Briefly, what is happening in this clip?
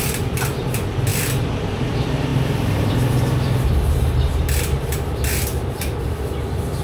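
A stiff brush scrubbing a mountain bike's degreased rear cassette and chain, in irregular bursts of short bristle strokes over a steady low hum.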